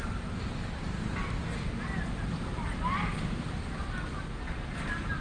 Children, Traffic Sound
Please turn up the volume a little
Binaural recordings, Sony PCM D100 + Soundman OKM II
Taipei City, Taiwan, 28 February 2014, ~19:00